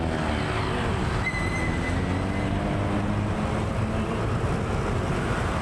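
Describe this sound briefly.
Steady road traffic noise: trucks and motorbikes running on the road close by.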